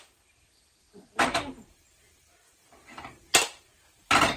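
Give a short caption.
Potato masher knocking against a stainless steel pot of mashed potatoes: a handful of sharp clanks at irregular intervals, some in quick pairs.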